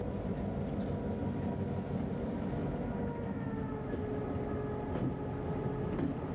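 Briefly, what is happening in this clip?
EMD GP38-2 diesel locomotive's two-stroke V16 engine running as it moves cars.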